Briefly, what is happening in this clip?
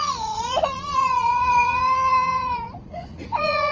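A young boy crying: two long, high wails.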